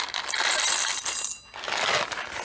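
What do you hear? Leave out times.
Crinkling of a coffee bag being handled, with sharp clicks and taps.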